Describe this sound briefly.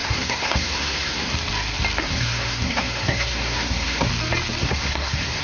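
Green chili sambal paste sizzling in hot oil in a frying pan while a metal spatula stirs it, clicking and scraping against the pan many times.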